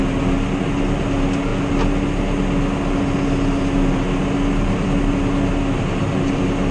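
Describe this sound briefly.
Valtra tractor's diesel engine running steadily, heard from inside the cab.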